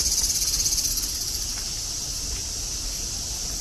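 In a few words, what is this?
insects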